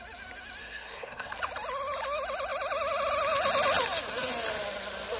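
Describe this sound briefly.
Brushless electric motor and propeller of an RC outrigger boat running flat out across a pond, heard from a distance.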